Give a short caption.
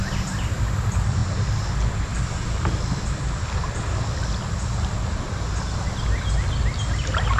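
Outdoor creek ambience.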